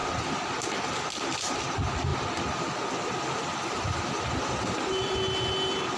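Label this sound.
box cutter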